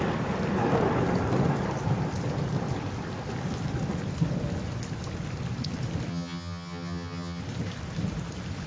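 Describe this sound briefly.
Steady rain.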